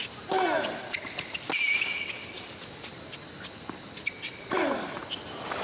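Tennis rally on a hard court: crisp racket strikes on the ball, about three loud ones, some followed by a short grunt, with lighter ball bounces and shoe squeaks between. Crowd applause swells in at the very end as the point ends.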